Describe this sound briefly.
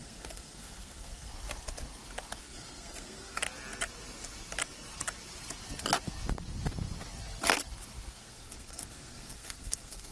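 Filleting knife working along a jewfish's (mulloway's) backbone and ribs: scattered small clicks and scrapes as the blade runs over the bones.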